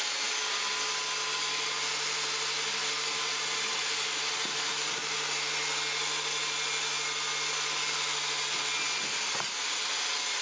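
A power tool or shop machine motor running steadily: an even, loud hiss over a steady low hum, unchanging throughout, with a small knock about nine and a half seconds in.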